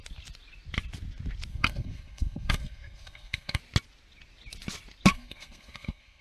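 Handling noise from a hand-held camera: irregular knocks, taps and rubbing, with one sharp knock about five seconds in.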